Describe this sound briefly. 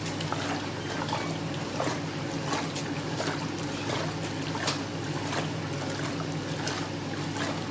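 Hotpoint Supermatic De Luxe 9414 twin tub washing.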